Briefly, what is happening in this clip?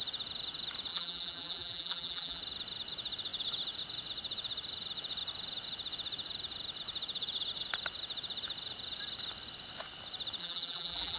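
Insects chirping in a steady, pulsing drone.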